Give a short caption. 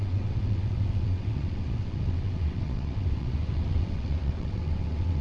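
Steady low drone of a 1996 Acura Integra GSR's engine and road noise, heard from inside the cabin while cruising. It swells slightly in places as the throttle changes.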